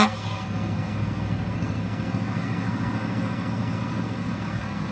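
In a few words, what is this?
ambulance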